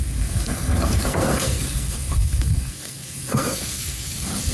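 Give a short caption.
Meat sizzling on a hot barbecue grill, with a few knocks.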